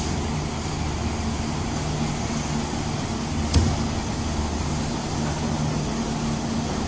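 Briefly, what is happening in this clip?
Steady low hum of running machinery.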